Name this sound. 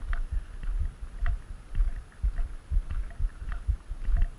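footsteps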